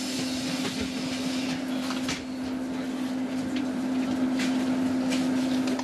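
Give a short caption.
Roslagsbanan X10p electric commuter train standing at a platform, its equipment humming on one steady tone, with scattered knocks and clicks inside the carriage.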